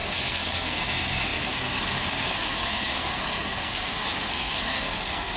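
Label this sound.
fountain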